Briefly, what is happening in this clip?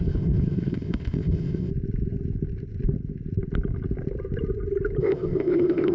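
Muffled underwater noise of a spearfishing dive.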